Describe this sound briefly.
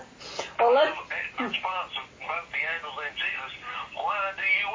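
People talking over a telephone-quality call line, voices thin and cut off in the treble, with short gaps between phrases.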